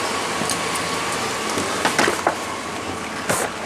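A 2000 GMC Sierra's 4.8-litre V8, fully warm, idling quietly and steadily. A few sharp knocks and clicks come a little over one and a half seconds in and again near the end, from the cab door and the person climbing in.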